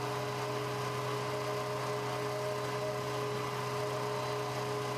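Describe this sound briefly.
1997 GMC C7500 digger truck's engine running steadily at a raised speed to drive the auger's hydraulics, with a steady whine on top of the engine hum.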